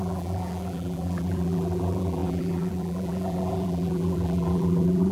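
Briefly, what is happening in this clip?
Steady low hum of a running motor, swelling and easing slowly.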